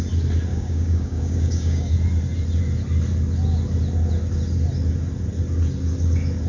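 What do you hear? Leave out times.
Steady low background rumble with a faint hum running through it.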